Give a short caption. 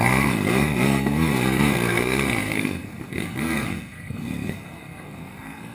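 A racing quad (ATV) engine revving hard in a mud pit, its pitch rising and falling repeatedly as the rider works the throttle.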